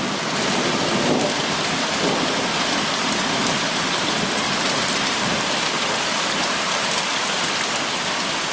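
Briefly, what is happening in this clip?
Heavy rain pouring steadily.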